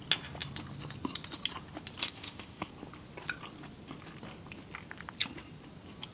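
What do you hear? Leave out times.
Close-miked mouth sounds of people eating seafood.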